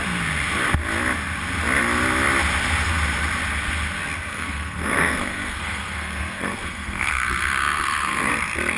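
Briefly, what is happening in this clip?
Honda motocross bike's engine at full race pace, revving up and dropping back over and over as it shifts through the gears. Sharp knocks from the track bumps break in now and then.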